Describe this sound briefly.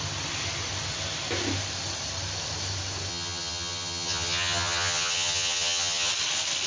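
Minced meat and green capsicum sizzling in a karahi, first muffled under a glass lid.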